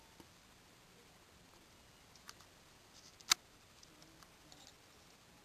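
Sonica direct-drive ceiling fan running with a steady airflow hiss, broken by a few sharp clicks, the loudest about three seconds in.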